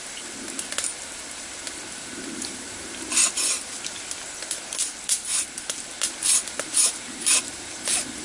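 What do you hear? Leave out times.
Kitchen knife cutting through a duck gizzard and striking a round wooden chopping block: irregular sharp taps and knocks, some in quick runs of several strokes.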